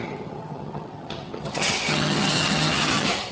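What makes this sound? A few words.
power tool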